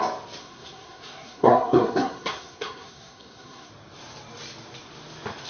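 Broom sweeping stair steps: a few short swishing strokes, the loudest pair about one to two seconds in, and a last light one near the end.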